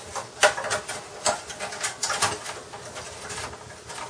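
A handful of faint clicks and scrapes as sheet-metal expansion-slot blank plates are slid back into the rear slot openings of a Dell Optiplex GX270 case.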